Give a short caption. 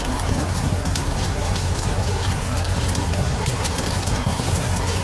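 Chorizo sizzling and crackling as it fries in a pan.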